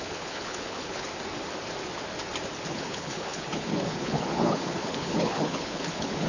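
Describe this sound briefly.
Rain falling steadily.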